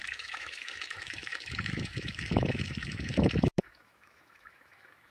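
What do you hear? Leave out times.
Spring water pouring from a black plastic pipe into a shallow stony pool, a steady splashing trickle.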